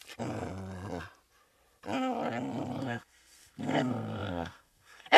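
A dog making drawn-out, low vocal sounds, four of them about a second each with short gaps between, the last one sliding up and down in pitch.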